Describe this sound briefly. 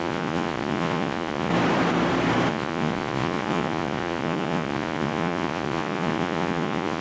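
SEPTA Adtranz M-4 subway train standing at an underground platform, its equipment running with a steady hum.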